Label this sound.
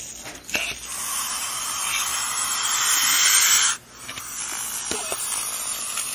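snake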